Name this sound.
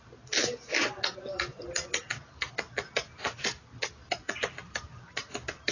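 clicks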